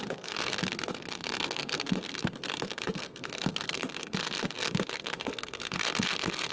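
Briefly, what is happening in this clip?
Fireworks grand finale recorded by a phone.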